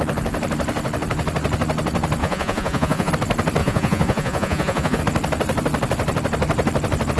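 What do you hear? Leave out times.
Helicopter running steadily, its rotor blades beating in a rapid, even chop over a steady engine drone, with a faint high whine.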